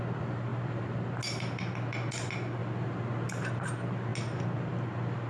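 Metal spoon clinking against a small ceramic bowl as spice is tipped into a steel mixer jar: a quick run of clinks about a second in, then a few more a couple of seconds later.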